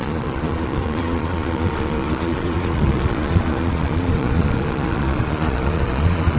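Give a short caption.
Ingersoll Rand SD-110D single-drum road roller's diesel engine running steadily as the machine drives and turns.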